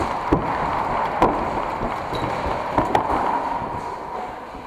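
Footsteps thudding on wooden walkway boards and stairs, irregular knocks over a steady rustling background, with the loudest knocks near the start, about one and a half seconds in and around three seconds in.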